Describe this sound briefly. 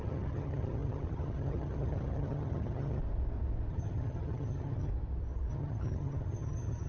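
Class 37 diesel locomotive's English Electric V12 engine running at low revs as it moves along the platform, a heavy steady rumble.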